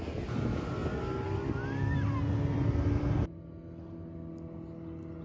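Motorboat under way: engine noise mixed with loud wind and rushing water. About three seconds in it cuts abruptly to the boat's engine running at a steady hum.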